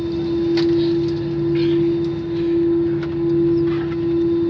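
Airbus A320 cabin noise on the ground just after landing: the engines give a steady droning tone over a lower rumble that swells and fades about once a second, with a few faint rattles.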